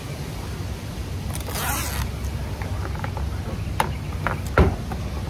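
The liner of the double-sided adhesive tape on a plastic front lip spoiler piece is peeled off with a short rasp about one and a half seconds in. A few sharp clicks and one louder knock follow near the end as the plastic lip piece is handled and pressed up against the bumper.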